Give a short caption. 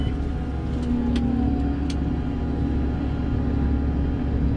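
JCB Fastrac tractor's diesel engine running steadily under way, heard from inside the cab.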